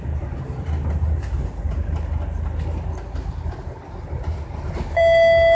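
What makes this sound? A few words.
bus bell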